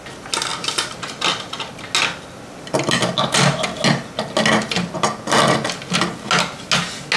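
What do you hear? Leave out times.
Small plastic parts and a wired circuit board of a PO-80 Record Factory turntable kit being handled and fitted together: irregular clicks, taps and rustles that come in busy spells.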